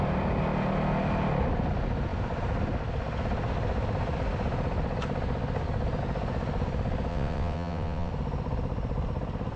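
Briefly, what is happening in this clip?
Honda CRF450RL's single-cylinder four-stroke engine running steadily at cruising speed, with road and wind noise.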